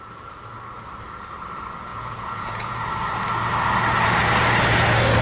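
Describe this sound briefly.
Red DB Class 642 Desiro diesel multiple unit approaching and running through the station at speed.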